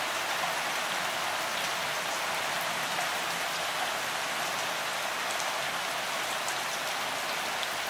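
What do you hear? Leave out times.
Steady rain falling: an even hiss, with a few sharper single-drop taps standing out now and then.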